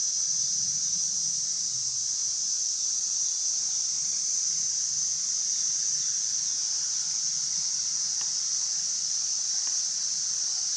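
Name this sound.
insects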